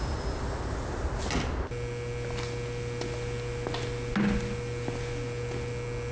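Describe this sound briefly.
Low outdoor rumble.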